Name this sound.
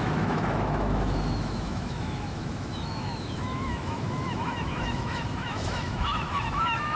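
honking calls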